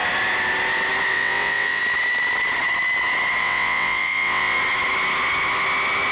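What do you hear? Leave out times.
Porsche GT3 Cup race car's flat-six engine heard from inside the cockpit under racing load.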